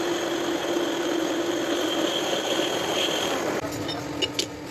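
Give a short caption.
Metal lathe running with a steel gear blank turning between the chuck and a live centre: a steady hum with a faint high whine.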